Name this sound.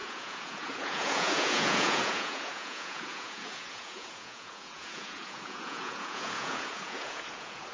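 sea waves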